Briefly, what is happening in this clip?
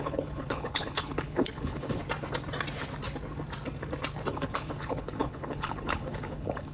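Close-miked eating: wet chewing and slurping of soft, chewy food, with scattered sharp clicks of chopsticks against a metal bowl.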